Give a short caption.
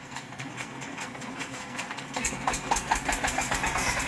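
Single-cylinder diesel engine on a rice mill being hand-cranked.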